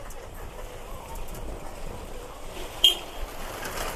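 Street ambience: indistinct distant voices over a faint steady low hum, with one short high-pitched sound about three seconds in.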